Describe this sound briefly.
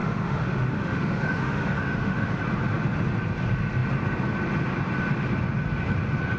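Steady road and engine noise inside a car's cabin at highway speed, a constant low rumble.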